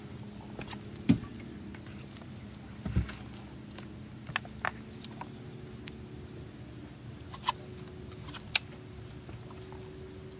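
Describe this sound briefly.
Scattered clicks and knocks of fishing tackle being handled in a boat.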